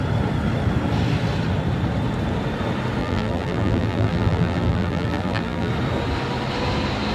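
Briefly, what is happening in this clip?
Steady rush of wind and road noise from a vehicle moving at speed, with a faint high whine underneath.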